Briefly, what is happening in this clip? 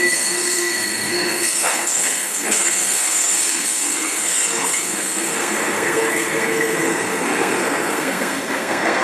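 Loaded coal hopper cars rolling slowly past, their wheels screeching loudly: several high-pitched squealing tones that come and go and shift in pitch, over the steady rumble and clatter of the cars.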